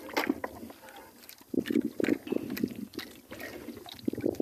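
Water splashing and dripping as a fishing longline is pulled up by hand over the side of a small outrigger boat, with scattered light knocks from the line and the wooden hull.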